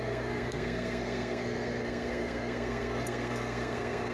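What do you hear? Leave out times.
Water rushing through a brass ball valve on an irrigation supply line as the valve is opened.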